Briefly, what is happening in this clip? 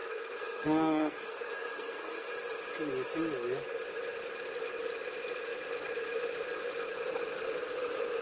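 Maxwell Hemmens Max 11 model steam engine and its boiler running steadily on low pressure, about 30 psi, with the boiler quite loud: a continuous sound with several held tones.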